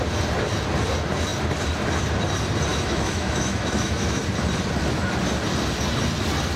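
Steel-wheeled covered hopper cars of a loaded freight grain train rolling past at speed: a steady, loud rumble and clatter of wheels on the rails.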